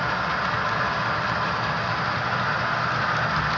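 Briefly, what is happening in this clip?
HO-scale model freight train rolling along the track, a steady hiss of small metal wheels on model rail that grows a little louder as the cars come closer.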